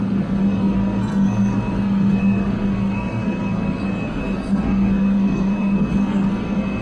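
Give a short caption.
Steady running noise heard inside a Seoul Subway Line 1 electric commuter train moving between stations: a constant low hum with a faint steady higher whine and scattered light ticks.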